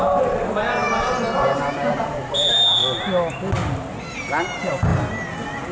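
A referee's whistle blows once, briefly. About a second later a volleyball is struck hard on the serve, and another hit follows about a second after that as the ball is played, over spectators' voices and shouts.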